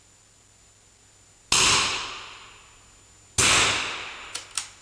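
.22 smallbore target rifle shots: two sharp cracks about two seconds apart, each ringing out in the small indoor range, followed by two faint clicks near the end.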